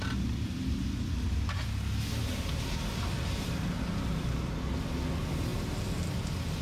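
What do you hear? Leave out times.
Busy street-market ambience: a vehicle engine running close by.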